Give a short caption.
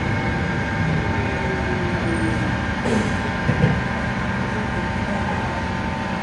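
C151 MRT train heard from inside the car while running on the line: a steady rumble with a motor whine that shifts slowly in pitch.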